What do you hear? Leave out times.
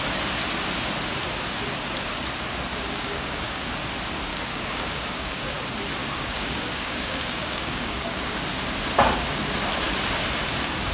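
Steady rain falling on trees and foliage, an even hiss throughout, with a few dull low bumps scattered through it.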